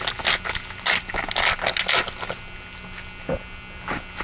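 Trading-card packaging being torn open and crinkled by hand: a quick run of sharp crackles in the first two seconds or so, then fainter, sparser rustling, over a faint electrical hum.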